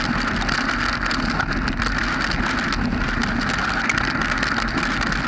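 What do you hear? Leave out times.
Steady noise of a vehicle, picked up through a GoPro mounted on its outside, with wind and rain on the camera. It holds at the same level throughout, with no distinct knocks or changes.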